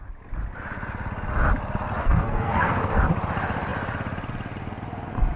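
Small motor scooter engine running steadily while riding, with a couple of short knocks about one and a half seconds in.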